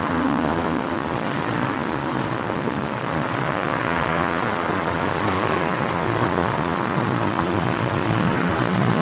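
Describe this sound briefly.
Road traffic: cars driving past on a wide boulevard, engine hum and tyre noise swelling and fading as each one passes.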